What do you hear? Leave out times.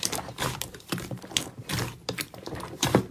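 Slime being handled by hand.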